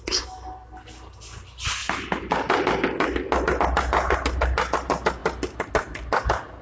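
A rapid, even run of sharp taps or claps, about six or seven a second, starting about two seconds in and stopping after some four and a half seconds.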